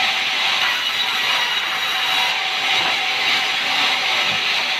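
Sawmill band saw cutting a length of sengon (Falcataria) timber, giving a steady, loud, high rushing noise as the blade runs through the wood.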